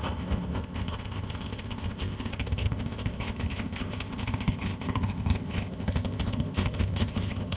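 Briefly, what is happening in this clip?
Drag-race car engines at full throttle, their pitch climbing and dropping through the gear changes as the cars pull away down the track.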